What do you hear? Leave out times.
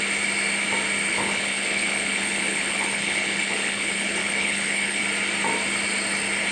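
Steady hiss of a gas flame heating a metal tin of rosin flux.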